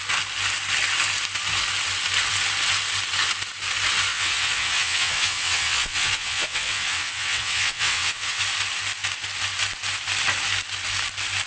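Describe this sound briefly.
Chicken breast pieces and button mushrooms frying in oil in a pan: a steady sizzle with constant small crackles.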